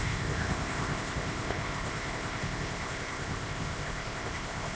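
Lagun vertical knee mill running steadily, its end mill cutting a length of zinc-plated steel key stock clamped in the vise.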